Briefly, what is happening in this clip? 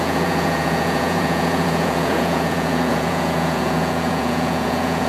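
A steady low mechanical hum with several steady tones in it, like an idling engine.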